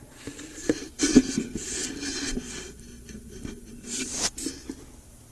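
Scratchy rubbing and scraping from the phone and the containers around it being handled, with a few light knocks, the sharpest about a second in.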